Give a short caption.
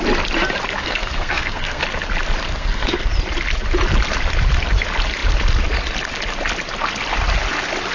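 Hot sulfur-spring water pouring steadily from an outlet pipe as a metal kettle is filled under the flow.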